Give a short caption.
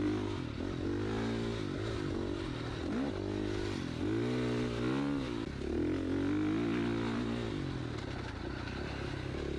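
Husqvarna FX 450's single-cylinder four-stroke engine running hard under the rider, its pitch rising and falling over and over as the throttle opens and closes.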